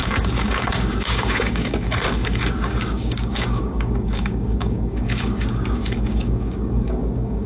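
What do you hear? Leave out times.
Small clear plastic parts bag crinkling and rustling as it is handled and opened.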